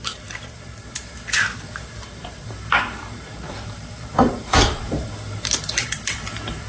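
Eggs tapped on the rim of a bowl and their shells cracked and pulled apart: a few faint, sharp taps, the loudest a little past four seconds in, then small shell crackles near the end.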